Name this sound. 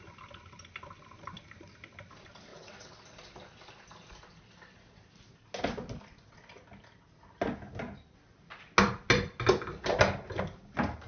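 water pouring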